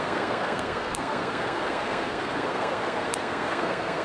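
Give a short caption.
Steady rush of a shallow stream flowing over rocks.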